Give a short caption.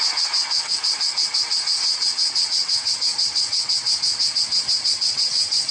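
HO-scale model trains rolling on their track.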